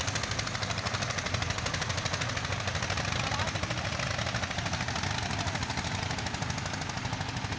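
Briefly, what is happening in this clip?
Diesel tractor engine running steadily.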